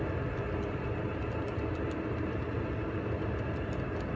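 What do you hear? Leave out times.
Large-scale model freight train running on garden railway track: a steady rolling rumble with a constant hum, easing slightly as the cars move away.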